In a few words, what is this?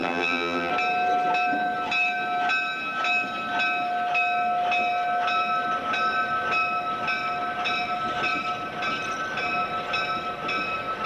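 train bell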